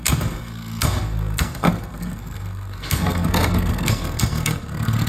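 Two Beyblade Burst spinning tops, Turbo Achilles and Chozy Achilles, whirring in a plastic stadium. They clash with about ten sharp plastic clicks at uneven intervals.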